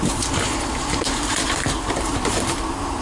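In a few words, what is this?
clicks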